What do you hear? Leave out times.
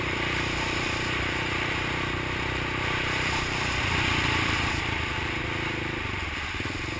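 Honda XR650L single-cylinder four-stroke engine powering a three-wheeler, running under way.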